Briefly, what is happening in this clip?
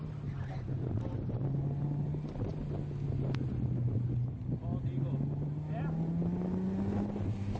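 Honda S2000's inline-four VTEC engine heard from inside the open-top cockpit at track pace, its revs climbing hard and dropping back again and again as the car accelerates out of corners and slows for the next. Wind rushes through the open cabin.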